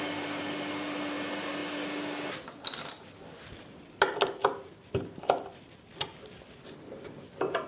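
Table saw motor running steadily with no cut being made, stopping abruptly about two seconds in. Then a string of sharp wooden knocks and clicks from small wood parts and hand tools being handled.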